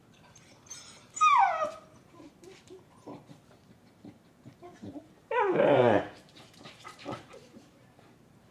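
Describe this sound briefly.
A frightened dog whining and crying.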